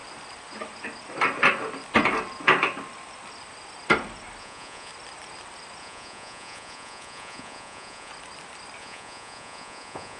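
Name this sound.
sawmill engine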